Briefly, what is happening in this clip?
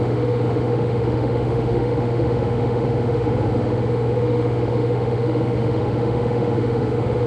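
Steady low mechanical hum, with a fainter higher tone held over it.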